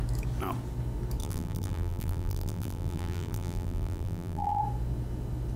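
Scattered computer mouse and keyboard clicks over a steady low electrical hum, with one short beep about three-quarters of the way through.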